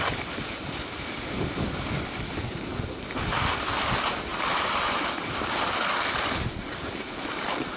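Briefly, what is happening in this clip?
Snowblades sliding and carving over packed snow, a rushing hiss that swells and fades with each turn, mixed with wind buffeting the microphone.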